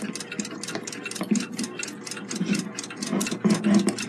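A mechanical clock ticking steadily, several quiet ticks a second.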